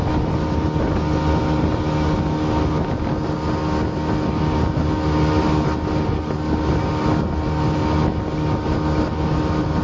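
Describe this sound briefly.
SJX 2470 jet boat's engine running steadily at cruising speed, with wind buffeting the microphone and the rush of water from the wake.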